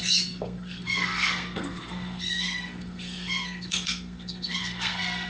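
Male eclectus parrot giving several harsh squawks, the loudest right at the start. About three and a half seconds in, a training clicker gives a sharp double click.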